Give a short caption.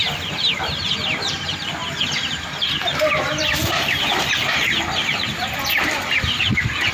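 A flock of chicks peeping continuously, many short high chirps overlapping, with some clucking from caged chickens.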